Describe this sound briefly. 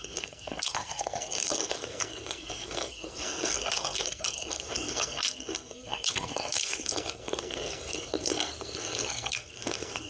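Close-miked crunching and chewing of crisp fried pani puri shells filled with tamarind water, bitten one after another, with frequent sharp, irregular crunches.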